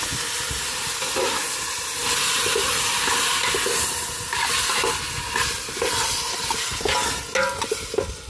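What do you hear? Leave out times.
Chopped tomatoes sizzling in a metal pot over a wood fire while a metal spoon stirs them, with regular small scrapes and clinks against the pot.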